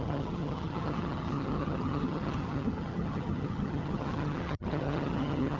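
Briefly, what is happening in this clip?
Motorcycle ride heard from the rider's seat: a steady rush of wind and engine noise with street traffic around.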